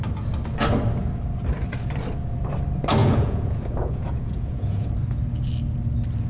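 A few short metallic clicks and knocks of things being handled, with one louder knock about three seconds in, over a steady low hum.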